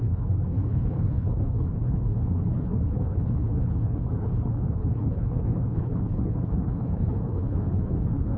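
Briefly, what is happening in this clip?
Steady low road and engine rumble of a Daihatsu Wake kei car being driven.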